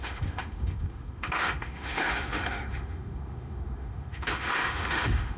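Thin titanium wood-stove panels clinking and rattling against each other as they are handled and pulled apart, in a few short bursts with the loudest about four and a half seconds in. Wind rumbles on the microphone underneath.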